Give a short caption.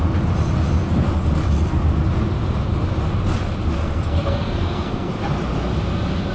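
Tram running along the track, a steady low rumble of wheels on rails with a few light clicks.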